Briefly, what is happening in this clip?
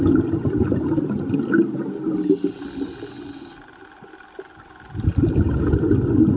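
Scuba diver breathing through a regulator underwater.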